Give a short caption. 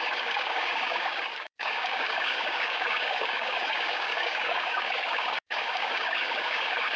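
A small stream rushing and splashing steadily over rocks into a pool.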